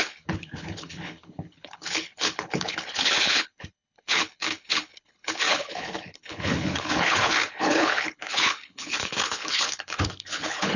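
Wide clear packing tape being pulled off a handheld tape gun in a series of rasping strips onto a cardboard mailer. The pulls are uneven in length with short pauses between them, and there is a brief break about three and a half seconds in.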